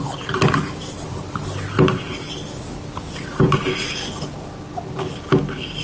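Hand vacuum oil-sampling pump being worked to draw oil from a drum into a plastic sample bottle: about five plunger strokes, one every one to two seconds, each a sharp knock followed by a rubbing rasp and a soft hiss of air.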